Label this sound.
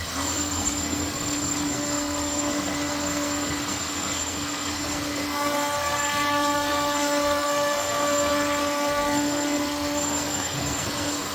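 router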